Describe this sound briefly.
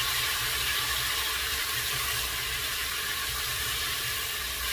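Ginger and garlic sizzling in olive oil in a stainless steel pot, stirred with a wooden spoon: the sautéing of the aromatics.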